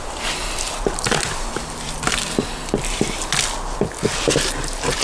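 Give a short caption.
Seasoned sturgeon steaks being pushed off a wooden board and dropping into a plastic basin: a string of short, irregular knocks and thuds, with the board tapping the basin.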